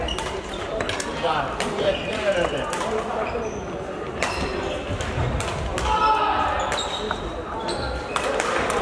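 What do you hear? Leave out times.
Badminton rackets striking the shuttlecock in a rally, a run of sharp cracks, over a babble of voices, all echoing in a large sports hall.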